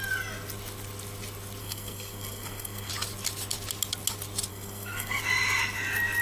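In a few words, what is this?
rooster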